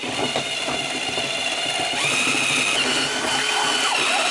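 Electric drill turning a hole saw as it cuts through the hard plastic shell of a Mystic 8 Ball, growing louder as it bites. A steady high whine joins the cutting noise about two seconds in.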